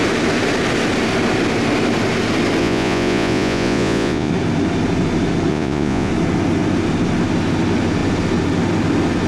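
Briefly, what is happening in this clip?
Diesel engine of a heavy road-building machine (motor grader or road roller) running steadily at work: a continuous low rumble with a steady hum.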